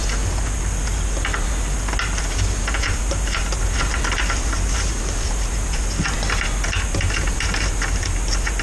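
Scattered light plastic clicks and taps of the oil filler cap and dipstick on a Honda GX35 four-stroke engine being unscrewed, wiped with a rag and handled to check the oil level, in small clusters over a low steady hum.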